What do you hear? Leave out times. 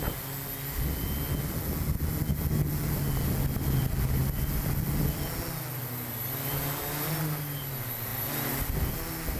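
Quadcopter's electric motors and propellers, heard from the aircraft's own camera, buzzing steadily with a pitch that rises and falls as it manoeuvres. Wind on the microphone adds a low rumble at times.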